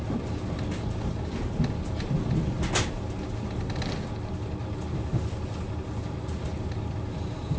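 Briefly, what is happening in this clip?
JR Hokkaido KiHa 40 series diesel railcar standing with its diesel engine idling steadily. A few brief sharp sounds break in.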